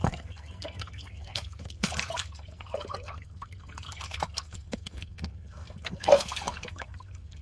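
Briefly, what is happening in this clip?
Water sloshing, splashing and dripping as hands grope for catfish in a flooded mud pit, with several louder splashes spread through and small trickles in between.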